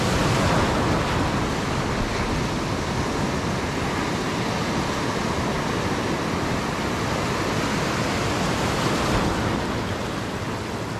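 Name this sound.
ocean surf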